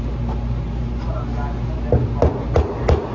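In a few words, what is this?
hammer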